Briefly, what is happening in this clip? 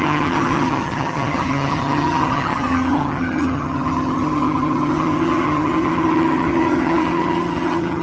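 Drift cars' engines revving up and down hard through slides, with tyres skidding.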